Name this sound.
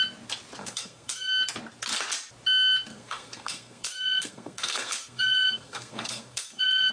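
shot timer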